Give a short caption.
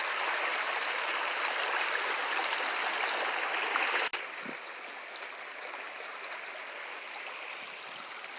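Shallow rocky creek flowing over stones: a steady rush of running water.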